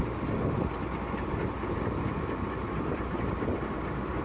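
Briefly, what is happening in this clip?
John Deere combine running steadily during a run-out, its engine and threshing and separating mechanisms turning without a crop feeding in to clear grain and chaff from the machine. The sound is a steady mechanical rattle and drone with a thin, high whine over it.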